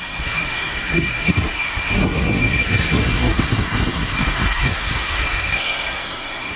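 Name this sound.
wind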